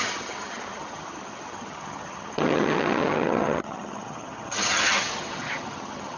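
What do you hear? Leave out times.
Maverick firework rockets going off one after another.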